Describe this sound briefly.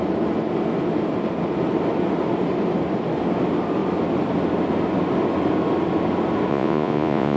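Steady rumble of road and engine noise inside the cabin of a moving vehicle, growing slightly louder over the stretch.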